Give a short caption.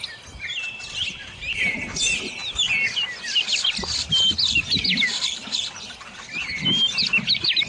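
A chorus of small birds chirping and twittering, many short quick calls overlapping without pause, louder in patches.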